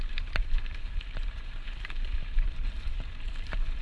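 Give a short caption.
Mountain bike riding fast down a dirt trail: the tyres crackle over dirt and loose stones, with frequent sharp clicks and rattles from the bike, over a low rumble of wind on the microphone.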